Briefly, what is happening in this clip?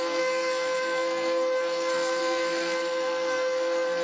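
DeWalt benchtop thickness planer running with a loud, steady whine while planing red oak boards.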